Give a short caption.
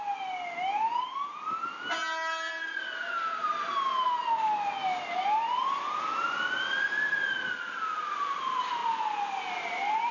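Fire engine siren wailing.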